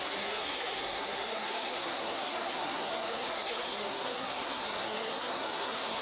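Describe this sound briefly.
Philips bagless canister vacuum cleaner running steadily while its floor nozzle is worked over a tiled floor.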